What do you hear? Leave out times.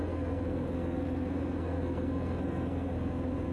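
Light training aircraft's piston engine and propeller running with a loud, steady drone that does not change in pitch or level.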